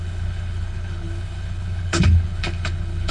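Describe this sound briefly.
Boat motor running at a steady low idle, with a few sharp knocks and clicks.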